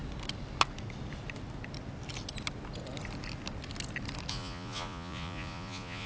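Scattered light clicks and ticks of metal rope-access hardware, the descender and carabiners on the rope, as a worker goes over a parapet edge and puts his weight on the rope. There is one sharp click about a second in, over a steady low rumble.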